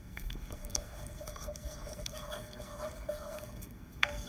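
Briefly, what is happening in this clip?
Wooden spoon stirring a broth-thinned roux in an enamelled cast-iron Dutch oven: soft sloshing and scraping.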